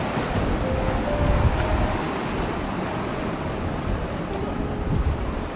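Sea waves washing steadily onto the shore, with wind rumbling on the microphone.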